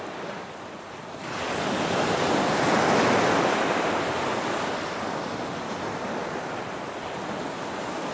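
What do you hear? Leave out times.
Ocean waves.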